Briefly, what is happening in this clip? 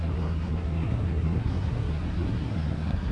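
Harley-Davidson XL1200R Sportster's air-cooled V-twin engine running steadily at cruising speed, with wind noise on the microphone.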